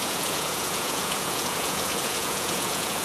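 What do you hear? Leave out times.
Steady rain: an even, unchanging hiss of falling drops.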